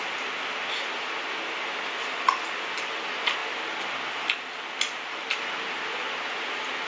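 Scattered light clicks and taps, about one a second and uneven, from handling a barbecue skewer and plastic-wrapped food while eating. They sit over a steady background hiss.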